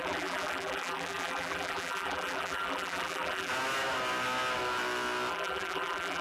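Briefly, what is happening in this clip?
Mini pulling tractor's engine revving loud in a stationary burnout, its hard rubber rear tires spinning on a rubber mat.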